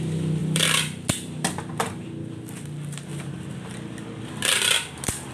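Plastic bubble wrap being handled and wrapped around a small toy gun: two short crinkling, rasping bursts, one about half a second in and one about four and a half seconds in, with a few light clicks between them.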